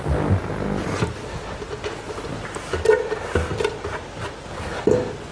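Two light metallic clinks with a brief ring, about two and a half and four and a half seconds in, from a stainless-steel pot and the metal utensil set in it being handled on a hob, over quiet kitchen room sound.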